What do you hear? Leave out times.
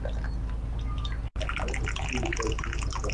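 Hot water running from a samovar's tap into a small pear-shaped tea glass, trickling and splashing.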